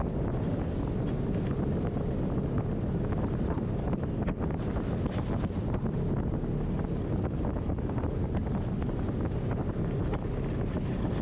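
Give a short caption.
Polaris RZR side-by-side's engine running steadily while driving on a dirt trail, its note shifting a little with the throttle, with wind buffeting the microphone.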